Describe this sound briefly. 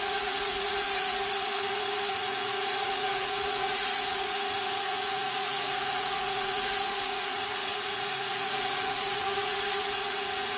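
CNC router running: the spindle gives a steady whine while the gantry moves.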